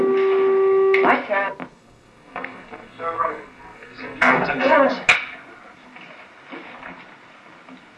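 A voice holds one steady note for about two seconds. Then come short muffled voice fragments and two sharp clicks, and after that a low steady room hum.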